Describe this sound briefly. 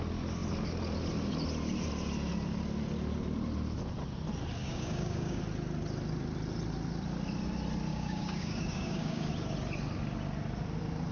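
Go-kart running at race pace, recorded onboard, its motor pitch rising and falling as it accelerates out of corners and lifts into them.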